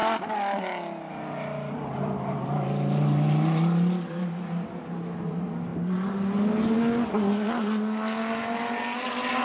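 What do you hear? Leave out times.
Lamborghini Gallardo GT3's 5.2 V10 racing engine at speed on a circuit, loud, its pitch climbing as it accelerates and falling back on braking and downshifts several times over.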